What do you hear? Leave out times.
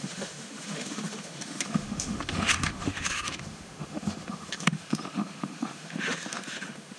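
A hooked wild brown trout splashing at the surface and being drawn into a landing net, with irregular splashes, knocks and handling rustle close on the chest-mounted camera and a few low rumbling stretches.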